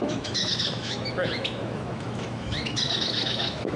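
A bird singing in two short bursts of high chirps, about half a second in and again around three seconds in. A single sharp knock just before the end.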